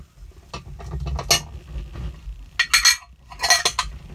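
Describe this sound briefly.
Plastic petri dishes handled with gloved hands: an irregular series of sharp clicks and clacks as dishes and lids knock together.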